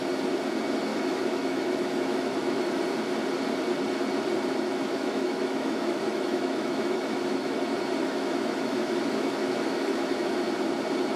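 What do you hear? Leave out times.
Steady electrical and ventilation hum inside a Centram low-floor tram's cab while the tram stands still, with a low droning tone and a fainter high whine held at a constant pitch.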